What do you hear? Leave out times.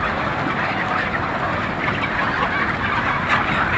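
A large flock of chickens clucking and squawking all at once in a dense, steady din. Now and then a longer call stands out, a rooster crowing.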